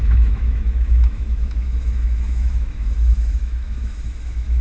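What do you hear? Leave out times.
Low, uneven rumble of wind and rough sea on a small offshore fishing boat, with no clear engine tone.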